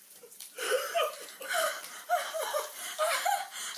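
Several women laughing hard together, high-pitched and in bursts. The laughter breaks out about a second in after a brief lull.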